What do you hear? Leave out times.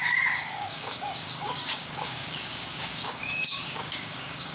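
Chickens clucking.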